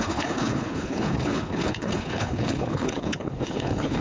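Toboggan sled speeding down a steel trough track: a continuous rolling rumble with scattered rattles and clicks.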